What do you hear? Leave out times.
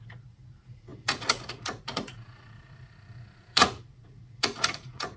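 Philips DCC 600 cassette deck's tray whirring shut.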